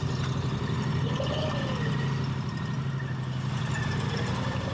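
Moto Guzzi transverse V-twin motorcycle engines idling steadily.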